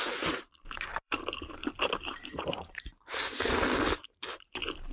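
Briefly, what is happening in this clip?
Close-miked eating sounds: two long, loud slurps of noodles, with wet chewing and crunchy bites between and after them.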